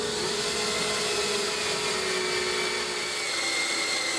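Cordless drill running steadily, boring a small pilot hole through a steel flat-bar rail.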